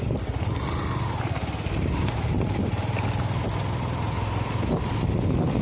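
Motorcycle riding over a rough gravel road, its engine running steadily under heavy wind noise on the helmet microphone.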